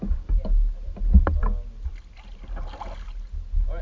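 Water lapping and paddle splashes against an outrigger canoe's hull over a low rumble, with several short knocks and a wash of splashing about three seconds in.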